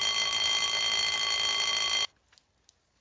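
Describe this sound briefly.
Electric fire sprinkler alarm bell ringing continuously and loudly, set off by water flow from a sprinkler head that has just activated.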